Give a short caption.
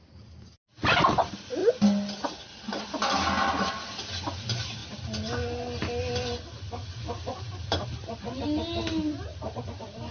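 Chickens clucking, with short calls scattered all through, among sharp clinks of a metal ladle stirring in a steel wok over a wood fire.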